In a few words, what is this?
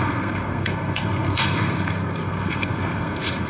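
power tool parts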